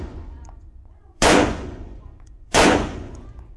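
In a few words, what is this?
pistol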